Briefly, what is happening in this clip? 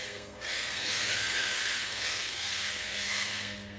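1:10 HSP brushed 4WD RC drift car sliding its tyres across a tile floor.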